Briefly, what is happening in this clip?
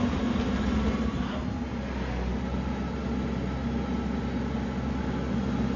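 Kubota compact tractor's diesel engine running steadily as it pulls a rear box blade over crushed asphalt.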